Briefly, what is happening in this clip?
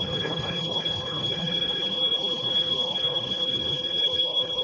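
Steady industrial machinery din: a high, constant whine over a low rumble.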